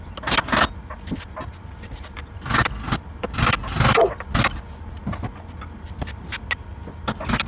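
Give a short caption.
A hammer striking a wooden block held against a cylinder mower's drive sprocket, tapping the tight sprocket onto its keyed shaft.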